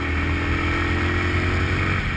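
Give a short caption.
Small Honda motorbike's engine pulling away and running along a road, with wind and road noise on the microphone.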